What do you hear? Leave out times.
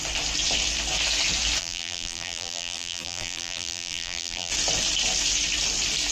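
Chopped garlic, green chillies and cumin sizzling in hot oil in a kadai, stirred with a perforated metal ladle that scrapes lightly now and then.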